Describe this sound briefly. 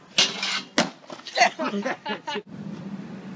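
Skateboard hitting a metal stair handrail: two loud clacks.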